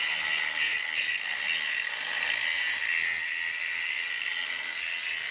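Handheld electric angle grinder with an abrasive disc grinding steel, running steadily under load with a high-pitched grinding sound.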